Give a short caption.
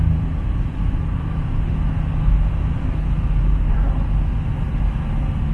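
Hawk HF Stratos replica's engine droning steadily on the move, heard from inside the cabin over the hiss of tyres and rain on a wet road.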